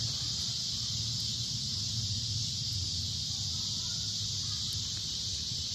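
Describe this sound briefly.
Steady, high-pitched chorus of night insects over a low rumble.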